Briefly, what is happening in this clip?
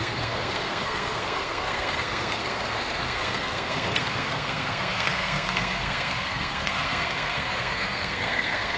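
Hornby model train running along the track, a steady rolling rumble of wheels on rail with a faint motor whine.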